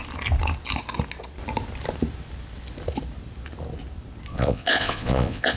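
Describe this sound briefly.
Close-miked gulping and swallowing as a drink is taken in long draughts from a glass mug, with small wet mouth clicks.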